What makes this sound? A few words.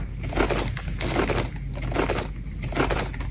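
turntable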